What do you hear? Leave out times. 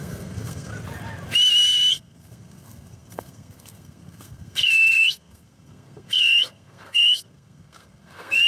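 A person whistling to call a dog.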